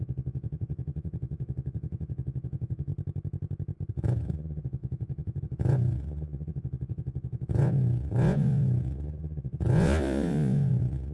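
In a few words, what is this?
motorcycle exhaust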